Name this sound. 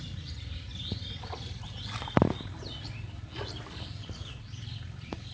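cast net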